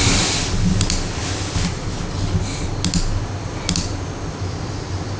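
Computer mouse clicks, about five single clicks spaced irregularly over several seconds, with a brief rustle at the start and a faint steady low hum underneath.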